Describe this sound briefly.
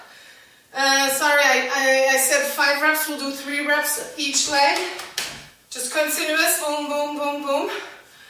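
A woman speaking in a small room, in three stretches with short pauses between them.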